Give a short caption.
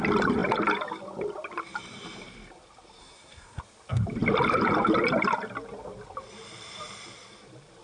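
Scuba regulator exhaust underwater.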